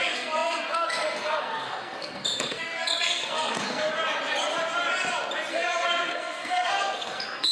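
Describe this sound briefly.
Basketball game in a gym: voices calling out over a basketball bouncing on the hardwood floor, with a few short high squeaks, all echoing in the large hall.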